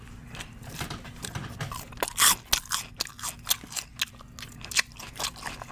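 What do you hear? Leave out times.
A person chewing crunchy food close to the microphone, ASMR-style: many crisp crunches and bites in quick, irregular succession.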